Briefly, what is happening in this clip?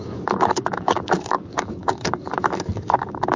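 Ratchet with a swivel socket clicking in quick runs.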